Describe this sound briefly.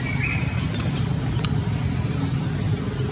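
Forest ambience: a steady high insect drone over a low rumble, with a few faint clicks and short chirps.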